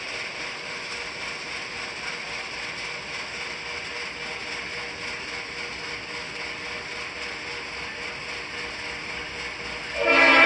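Approaching locomotive's air horn: over a steady background, a loud horn chord of several held tones starts about nine and a half seconds in and carries on to the end.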